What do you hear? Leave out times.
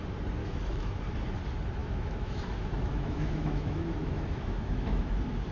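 Moving walkway running: a steady low mechanical rumble with a faint hum that comes and goes and a few light clicks.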